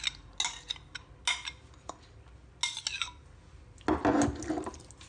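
A spoon clinking against a stainless-steel mixing bowl a few separate times as baby octopus is stirred slowly into a thick marinade, with a longer, louder stirring sound about three and a half seconds in.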